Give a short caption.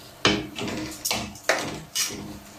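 Wooden spoon stirring a thick rice and tomato filling in a metal pot, knocking and scraping against the pot at irregular intervals, with a few louder clunks.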